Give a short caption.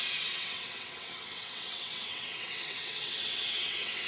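N scale model passenger train running on the layout's track: a steady hissing rush of wheels on rail and the small motor.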